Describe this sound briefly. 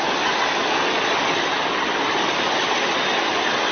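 Steady rush of a fast, muddy river flowing and churning around a pickup truck wading through the current.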